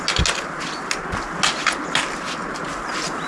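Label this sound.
footsteps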